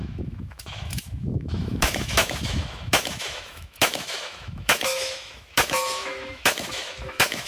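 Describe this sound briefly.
Pistol shots fired during a practical shooting stage: many sharp reports, often in quick pairs.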